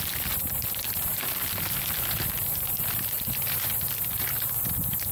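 Thin plastic bag of live golden shiners in water crinkling and crackling as it is handled, a dense run of small crackles over a low rumble.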